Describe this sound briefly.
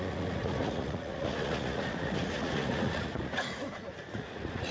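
Electric suburban train heard from inside the carriage: a steady hum with a slowly rising whine as it gathers speed.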